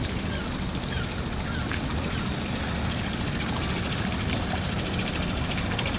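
Small outboard motor running steadily at low pitch as an open boat passes close by.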